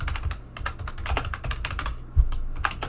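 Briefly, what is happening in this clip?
Typing on a computer keyboard.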